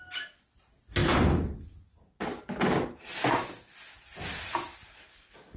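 A wooden cupboard door bangs shut about a second in, followed by a few softer knocks and rustling as small items are handled.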